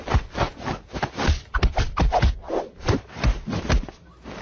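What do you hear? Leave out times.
Irregular scratching and scraping, a rapid uneven run of short scrapes and rubs with a few faint squeaks among them.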